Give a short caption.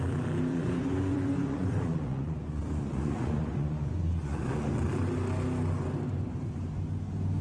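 Monster truck engine revving hard, its pitch rising and falling repeatedly with bursts of throttle.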